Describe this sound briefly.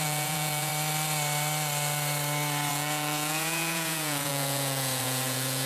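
Chainsaw mill ripping lengthwise through a Cedar of Lebanon log, the chainsaw engine running flat out under load.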